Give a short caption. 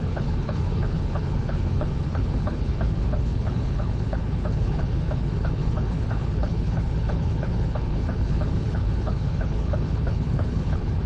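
Inside the cab of a Scania prime mover driving at highway speed: a steady engine drone and road noise, with a fast, even ticking running through it.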